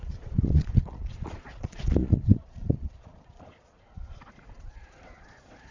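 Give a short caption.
Dogs playing and digging on dry grass: irregular low thumps and rustling.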